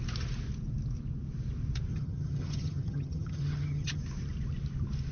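Light metallic jangling and scattered clicks of fishing tackle as an angler works an A-rig rod, over a steady low rumble.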